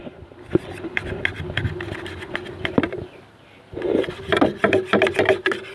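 Table knife cutting boiled pork belly on a plate: repeated clicks and scrapes of the blade against the plate, sparse at first and coming thick and fast in the second half.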